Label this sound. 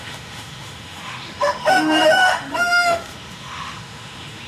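rooster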